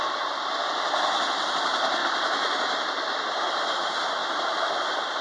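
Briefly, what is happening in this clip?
Enclosed autorack freight cars rolling past.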